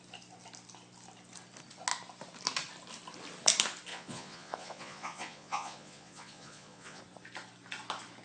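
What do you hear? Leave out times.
American Staffordshire Terrier chewing a raw whole chicken: irregular wet crunches and sharp clicks of teeth on meat and bone.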